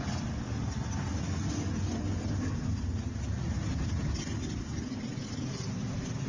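Many motorcycle engines running together in a large group ride, a steady low drone with no letup.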